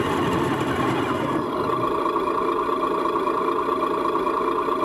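HG P408 RC Humvee's onboard sound unit playing a simulated engine idle, steady, with its tone shifting slightly about one and a half seconds in.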